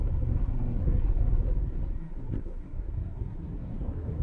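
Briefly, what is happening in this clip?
Hino Selega LKG-RU1ESBA coach's straight-six diesel running, heard inside the passenger cabin: a steady low engine and road rumble.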